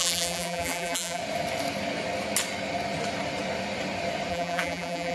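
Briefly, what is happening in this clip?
Mussel shells and fingers clicking and knocking against a plate now and then during eating by hand, over a steady background hum.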